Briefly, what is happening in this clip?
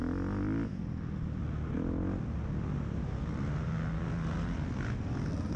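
Enduro motorcycle engine ridden hard over a muddy track, heard close up from on the bike, its revs rising and falling again and again as the rider works the throttle, with a few brief cuts in the throttle.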